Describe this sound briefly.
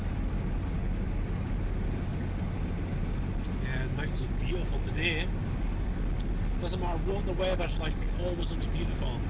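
Land Rover Discovery 2 driving at road speed, heard from inside the cab: a steady low engine and tyre drone with road noise.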